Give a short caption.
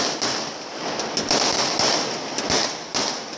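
Aerial fireworks bursting in quick succession.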